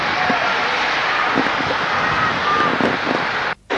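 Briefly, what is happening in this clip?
Indistinct distant voices over a steady rushing hiss of outdoor camcorder sound.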